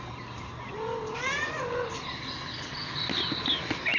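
Domestic cat meowing once, a drawn-out call about a second in. It is followed by a few sharp clicks and knocks, and a burst of high chirps begins right at the end.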